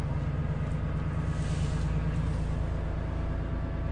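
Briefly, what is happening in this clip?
Volvo truck's diesel engine running at low speed while the truck creeps along, heard from inside the cab as a steady low drone.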